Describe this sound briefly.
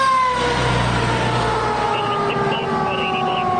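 Fire engine siren sounding on a code 3 run.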